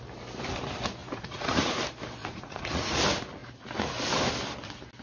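Fabric carry bag rustling and swishing as it is pulled down over a folded camping cot. There are three louder swishes, about one and a half, three and four and a half seconds in.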